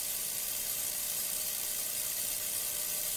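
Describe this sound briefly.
Cheap ultrasonic jewelry cleaner running its timed cleaning cycle, a steady, even hum and hiss with a faint constant tone.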